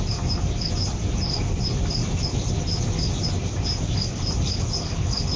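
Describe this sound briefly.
Steady low rumble of reef aquarium pumps and water flow.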